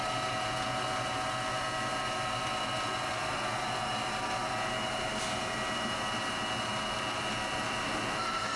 Fangyuan Township, Changhua County - in the Pig workshop
in the Pig workshop, Dogs barking, Feed delivery piping voice, Zoom H6